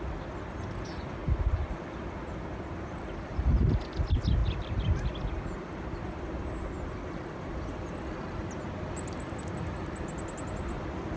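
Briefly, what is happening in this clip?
Small songbirds calling and singing: short high chirps scattered throughout.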